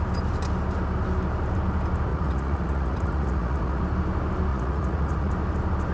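Steady low machine drone, with a few faint clicks over it.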